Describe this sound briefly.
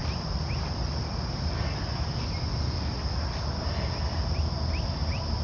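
Insects trilling steadily in a high, unbroken drone, over a low steady hum.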